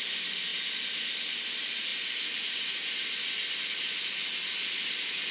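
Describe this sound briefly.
Running sound of N-scale model diesel locomotives, a steady hissing rumble.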